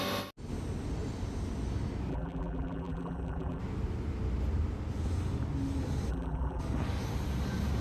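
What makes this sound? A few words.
car engine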